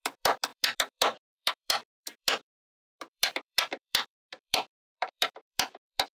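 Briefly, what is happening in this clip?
Small metal magnetic balls clicking sharply as blocks of them are snapped onto a magnetic-ball structure.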